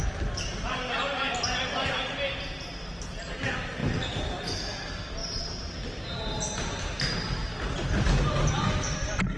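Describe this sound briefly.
Futsal ball being kicked and bouncing off a hardwood hall floor, with thuds scattered through and many short high-pitched sneaker squeaks as players run and turn, echoing in a large hall.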